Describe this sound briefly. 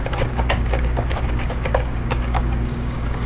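Typing on a computer keyboard.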